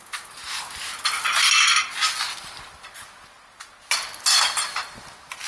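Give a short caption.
A child's small bicycle rattling and scraping over a tiled floor in irregular bursts of clicks and scuffs.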